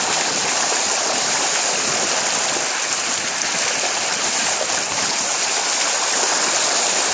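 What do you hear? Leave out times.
Bow wave of a 42-foot sailboat under way, water rushing and splashing steadily along the hull.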